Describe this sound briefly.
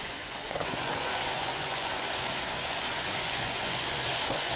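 Model train running on its layout: a steady rushing whir of the motor and wheels on the track, broken by a few sharp clicks.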